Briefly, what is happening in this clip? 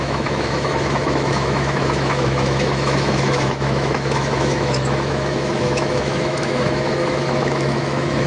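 Small Komatsu bulldozer's diesel engine running steadily under work, with a fast mechanical rattle.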